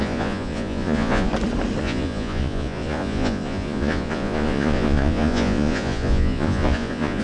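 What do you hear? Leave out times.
Mountain bike descending a rough enduro trail, heard from a chest-mounted action camera: wind rushing over the microphone, the bike rattling, and many short knocks as the wheels hit roots and rocks.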